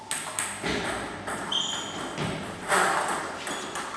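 Table tennis ball clicking off bats and the table in a doubles rally, a sharp click about every half second. A short high squeak comes partway through.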